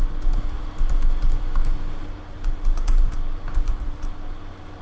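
Computer keyboard being typed on: a run of quick, irregular keystroke clicks as a line of code is entered.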